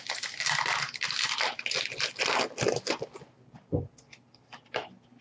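Hockey card pack's foil wrapper being torn open and crinkled for about three seconds, followed by a few light clicks as the cards are handled.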